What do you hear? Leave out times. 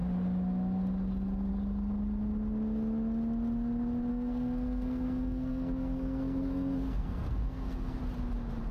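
Porsche Boxster engine heard from inside the open cockpit at track speed.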